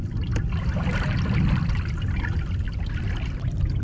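Small waves lapping and trickling against a plastic kayak hull, over a steady low wind rumble on the microphone.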